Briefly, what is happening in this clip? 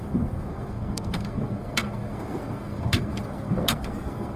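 Steady low rumble of wind and water around a small open fishing boat.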